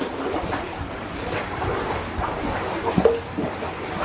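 Pool water splashing and lapping steadily as a Boston terrier swims, with a brief dog whine about three seconds in.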